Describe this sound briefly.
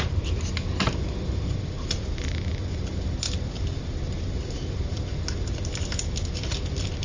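Clicking and tapping at a computer desk: a few single clicks.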